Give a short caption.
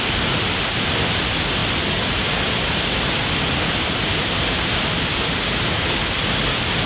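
Waterfall pouring over a rock ledge: a steady, unbroken rush of falling water.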